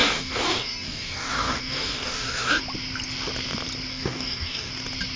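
A man drinking from a glass bottle, with a few soft gulps and small rustles and clicks, over a steady faint high hiss.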